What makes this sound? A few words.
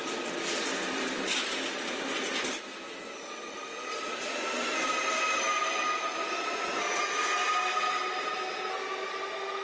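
electric train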